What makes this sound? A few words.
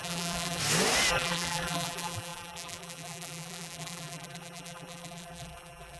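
car engine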